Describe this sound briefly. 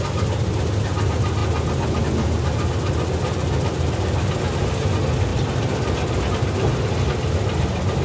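Gill 961 combine harvester running steadily under load as it cuts wheat: the engine's even, loud drone together with the noise of the reel, cutter bar and threshing machinery.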